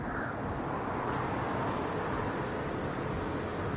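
Steady urban background hum with no distinct events, like distant traffic and city noise heard outdoors at night.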